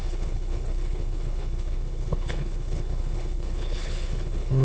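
Hyundai car's engine idling, heard inside the cabin as a steady low hum. Near the end a louder, flat-pitched hum starts and holds for about a second.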